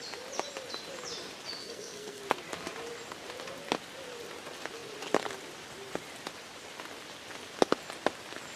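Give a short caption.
Rain falling, with irregular sharp drops striking a surface over a steady patter.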